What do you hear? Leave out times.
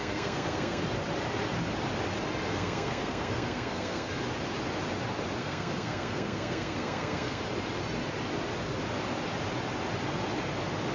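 Steady, loud din of fish-processing machinery and conveyors on a fishing boat's factory deck.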